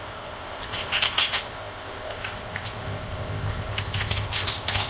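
Computer keyboard being typed on in two short runs of keystrokes, one about half a second in and one near the end, over a steady low hum.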